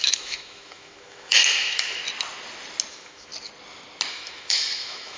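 Sharp metallic clicks and knocks from a screwdriver working the ball-joint latches of a Daewoo Lanos gearshift linkage rod on its shift mechanism. There are three main knocks, the loudest about one and a half seconds in and two more close together past four seconds, each with a brief metallic ring, among lighter clicks.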